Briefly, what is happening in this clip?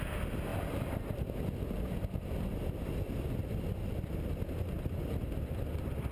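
BMW E36 328i's straight-six engine running hard on track, heard from outside the car over a steady rush of noise.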